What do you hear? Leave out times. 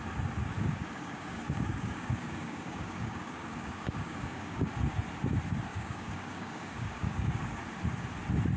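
Steady background hiss, like a fan or air conditioner, with irregular low rumbles on the microphone.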